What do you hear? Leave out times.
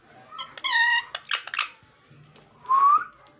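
Female Indian ringneck parakeet calling: a few harsh squawks and chattering calls.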